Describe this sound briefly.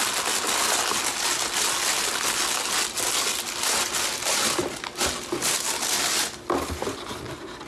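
Hands rummaging through crinkly white tissue-paper wrapping inside a cardboard box, a steady rustling and crinkling.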